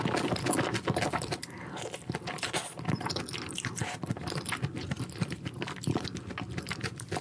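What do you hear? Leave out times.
Close-miked chewing and crunching of a spicy raw-fish salad with crisp shredded vegetables: dense, continuous wet crunches with a few brief pauses between mouthfuls.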